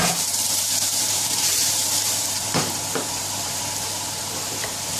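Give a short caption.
Sliced onions sizzling steadily as they fry in oil in a frying pan, with a metal spoon scraping and knocking against the pan now and then as they are stirred.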